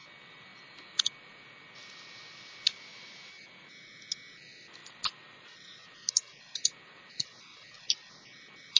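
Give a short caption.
Computer keyboard keys clicking during typing: sparse, separate taps at an uneven pace with short pauses between them, over faint room hiss.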